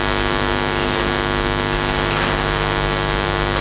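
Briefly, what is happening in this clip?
Steady electrical mains hum with many overtones, with a few faint knocks.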